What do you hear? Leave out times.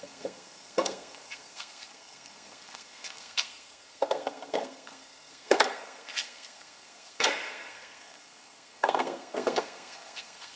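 A Scania 16-litre V8's cast cylinder head being set onto the engine block over its locating guides: a run of irregular metal knocks, clanks and short scrapes as it is shifted into place.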